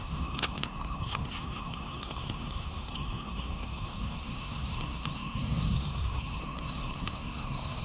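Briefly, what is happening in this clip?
Outdoor ambience.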